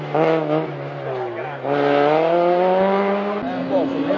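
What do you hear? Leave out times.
Small hatchback race cars running an autoslalom, their engines revving up and dropping back over and over as they brake and accelerate between the cones. Tyres squeal at times.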